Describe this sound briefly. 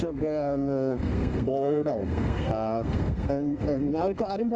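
A man talking over the steady running of a TVS Apache RR310 motorcycle engine while riding at road speed.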